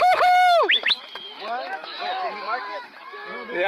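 A man's loud, drawn-out celebratory shouts after a soccer goal, cutting off about a second in, followed by quieter overlapping shouts and calls from several people on the field.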